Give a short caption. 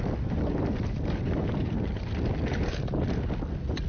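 Wind buffeting the microphone while riding a mountain bike down a trail, a loud steady rumble, with scattered clicks and knocks from the bike rattling over rough ground.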